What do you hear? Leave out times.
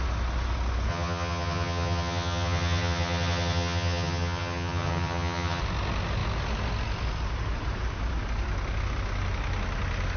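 A procession of vintage tractors driving past one after another, their engines running steadily low and loud, each swelling and fading as it passes.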